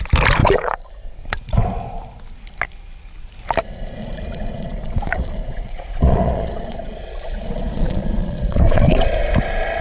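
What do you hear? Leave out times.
Water noise picked up by a spearfisher's action camera at the surface and under water.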